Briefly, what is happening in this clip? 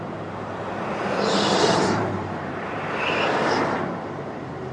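Vehicles passing on the street, heard from inside a parked car: three swells of road noise that rise and fade.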